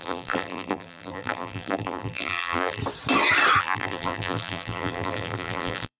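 Steel spatula stirring thick halwa in a nonstick kadhai: sharp clicks of the spatula against the pan, two longer scrapes through the mixture about halfway, then fainter taps until the sound cuts off about five and a half seconds in.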